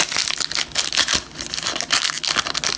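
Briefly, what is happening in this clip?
Foil Pokémon trading-card booster pack wrapper crinkling and tearing as it is pulled open by hand, a dense run of sharp crackles.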